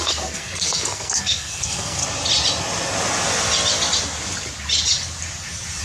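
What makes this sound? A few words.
bird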